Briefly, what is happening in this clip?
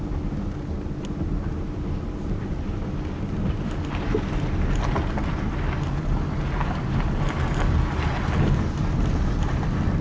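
Car driving slowly on a dirt and gravel lane, heard inside the cabin.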